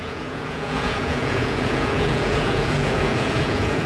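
A field of IMCA Modified dirt-track race cars, their V8 engines running at speed around the oval, a steady drone that grows a little louder about a second in.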